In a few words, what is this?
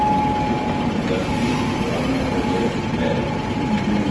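room ambience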